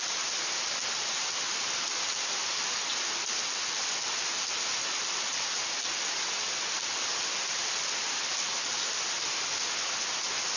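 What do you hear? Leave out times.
Steady heavy summer rain falling on trees, leaves and lawn: an even, unbroken hiss.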